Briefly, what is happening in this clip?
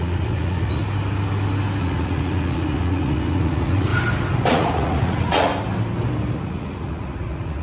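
Steady hum of an electro-hydraulic scissor lift's motor as the car is raised.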